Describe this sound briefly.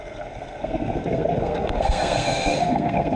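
Scuba diver breathing through a regulator underwater.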